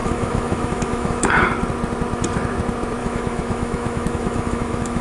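Homemade resistance soldering tweezers with pencil-graphite electrodes heating a joint on a potentiometer lug: one short click and crackling hiss about a second in, over a faint steady electrical hum with a few light ticks.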